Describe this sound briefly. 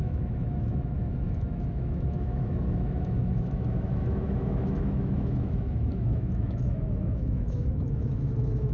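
2013 Audi TT RS's turbocharged 2.5-litre five-cylinder engine pulling at full throttle at high speed, heard from inside the cabin over heavy wind and road rumble. The engine note climbs steadily for about half the time, drops as the car lifts off and brakes.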